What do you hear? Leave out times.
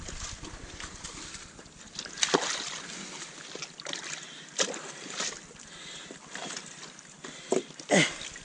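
Wet rocks and seaweed being handled and shifted in shallow tidal water, with sloshing and several sharp knocks of stone.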